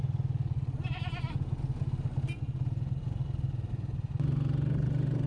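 Motorcycle tricycle engine running steadily, growing louder about four seconds in, with an Anglo-Nubian goat bleating once, a short quavering call, about a second in.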